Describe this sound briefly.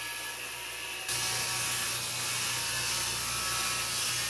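Corded circular saw plunge-cutting into a plywood wall.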